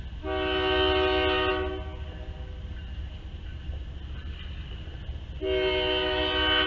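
Nickel Plate Road 765, a 2-8-4 Berkshire steam locomotive, sounding its whistle for a grade crossing as it approaches. There are two long blasts of about a second and a half each, with a gap of about three and a half seconds between them, over a steady low rumble.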